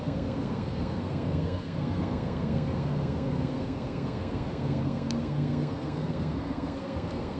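Station escalator running, a steady low mechanical rumble and hum heard while riding down it.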